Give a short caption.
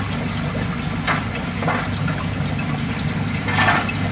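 Steady running and trickling water in a crab fattening tank system.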